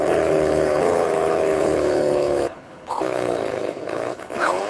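Imitated car engine for a toy jeep driving off: a steady engine drone that breaks off briefly about three seconds in, starts again, and falls in pitch near the end.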